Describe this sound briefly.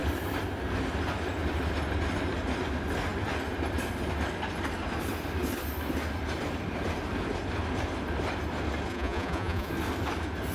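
Freight train of covered hopper wagons rolling past: a steady rumble of steel wheels on rail with a continuous clickety-clack of wheels over rail joints, and a faint steady high whine from the wheels.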